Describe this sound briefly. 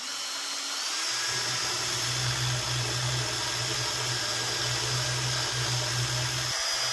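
Cordless drill spinning a rotary wire brush against the rusty steel tang of an old screwdriver, stripping the rust.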